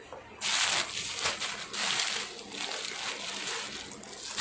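Cloth of a mekhela chador rustling as it is handled right against the phone's microphone. The hissing rustle starts about half a second in and comes in several uneven surges.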